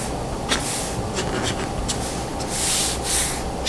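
Prismacolor marker tip dabbing and stroking on paper: a faint series of short scratchy swishes as leaf touches are laid down, with a denser run of strokes about three seconds in.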